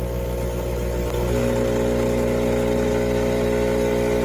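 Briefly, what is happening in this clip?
Vibratory pump of a Rocket Appartamento espresso machine switching on with a click and running through an espresso extraction, a steady buzzing hum with a pitched drone.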